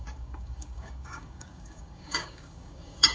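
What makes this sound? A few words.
slime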